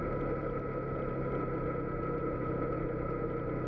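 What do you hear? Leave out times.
Polaris Sportsman 570 ATV's single-cylinder engine running steadily while cruising over a gravel road, with a steady whine above the engine note.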